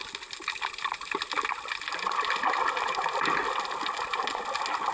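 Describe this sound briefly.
Seawater moving around a camera held underwater: sloshing and gurgling, with scattered small clicks and crackles throughout.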